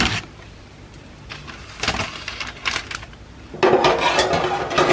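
Light handling knocks and rustles, then about four seconds in a louder metallic scrape and clatter as a metal baking tray slides onto an oven rack.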